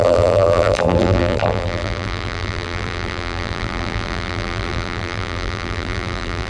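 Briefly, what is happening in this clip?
Siemens ER20 Hercules diesel locomotive running steadily close by.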